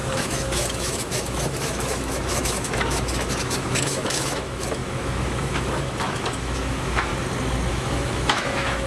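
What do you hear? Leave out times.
Caterpillar 312C excavator's diesel engine running steadily under load, with a faint whine that wavers up and down. Its bucket knocks and cracks against a tree stump.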